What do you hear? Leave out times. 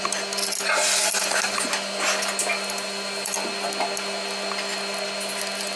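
Small clicks and scrapes of a soldering iron and tweezers working tiny surface-mount capacitors onto a circuit board.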